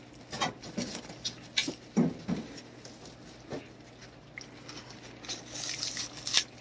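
A cat chewing a treat and licking up crumbs from a cage shelf: faint, irregular small clicks and smacks.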